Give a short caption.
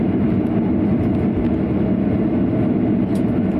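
Cabin noise of a Boeing 737-800 taxiing: a steady rumble from its CFM56-7B engines at low power and the airframe rolling over the taxiway, heard from a window seat over the wing.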